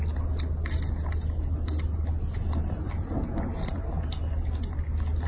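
Baby macaque biting and chewing a strawberry: many small wet clicks and smacks scattered through, over a steady low hum.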